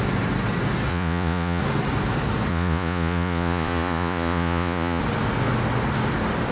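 Steady low rumble of outdoor urban background noise.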